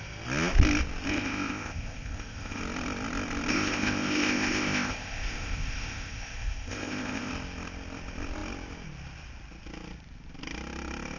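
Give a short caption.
Motocross bike engine revving up and falling back as it is ridden over the track, heard through a helmet camera with wind rushing over the microphone.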